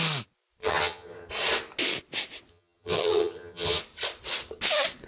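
Human sneezing in a quick run of short, explosive sneezes, about two or three a second, some with a voiced falling cry.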